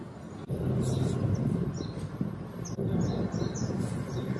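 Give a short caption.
Large stainless-steel stockpot of laksa fish stock at a rolling boil, bubbling steadily, with short high ticks over the bubbling.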